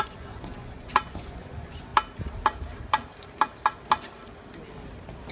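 Sharp, pitched percussion clicks from the marching band: about eight strikes that speed up from one a second to two and then four a second, over a low background murmur.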